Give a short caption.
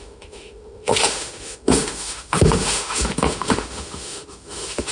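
Paper certificates and printed card folders handled by hand: rustling, sliding and light knocks against the box.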